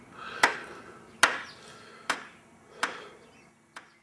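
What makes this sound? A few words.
impacts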